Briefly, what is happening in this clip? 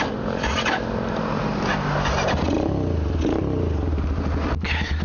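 Motorstar Z200 sport bike engine idling steadily while the bike stands still.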